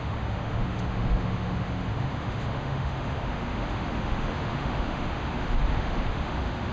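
Steady outdoor background noise with a low rumble, and two soft low thumps, about one and a half seconds in and again near six seconds.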